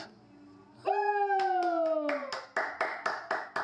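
A few people clapping in an even beat, about four claps a second, starting about one and a half seconds in. Over the start of the clapping comes one long pitched call that slowly falls in pitch, just after a breathy sigh.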